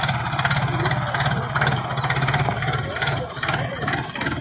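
Farm tractor's diesel engine running steadily at low revs as the tractor drives past.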